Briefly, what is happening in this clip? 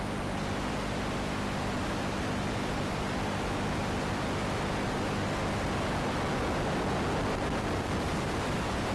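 Steady, loud hiss of static on the FPV aircraft's analog video-link audio.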